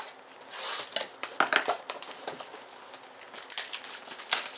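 Plastic wrap crinkling and cardboard rustling as a Topps Triple Threads baseball card box is opened and handled. Sharp clicks and snaps run through it, the loudest about one and a half seconds in and again near the end.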